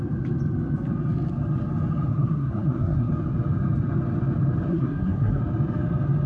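Pit Boss 700FB wood pellet grill running with its lid open, a steady fan hum and rumble.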